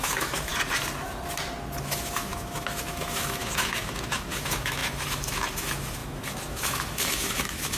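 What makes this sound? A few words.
paper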